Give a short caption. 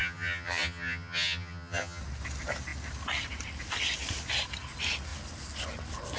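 Pit bull making a quick run of short, high yelps, about a dozen in a row, over a steady low rumble.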